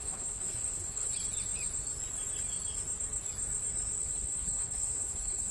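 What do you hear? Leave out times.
A steady, high-pitched, pulsing insect trill.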